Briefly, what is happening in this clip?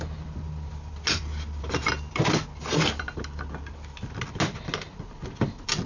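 Small flat screwdriver prying at the casing of a coin-operated shopping trolley lock.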